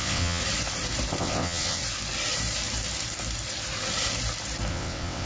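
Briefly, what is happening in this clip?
Chopped onion sizzling as it fries in hot oil in a stainless steel pot.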